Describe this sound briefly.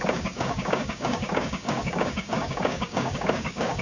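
Ward three-cylinder radial triple-expansion steam engine running steadily: hissing steam over a rapid, even beat from its strokes.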